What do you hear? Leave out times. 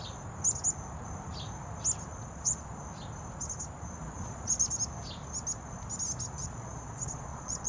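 A steady high-pitched insect drone, with frequent short, sharp bird chip notes, some single and some in quick runs.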